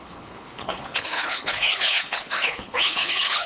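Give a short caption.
A six-week-old kitten yowling and caterwauling again and again during a play-fight with an older kitten. The cries come in quick runs with short pauses, some drawn out with a wavering pitch.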